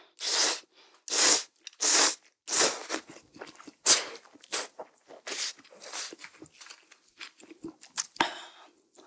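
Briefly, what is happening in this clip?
Close-miked mouth sounds of eating.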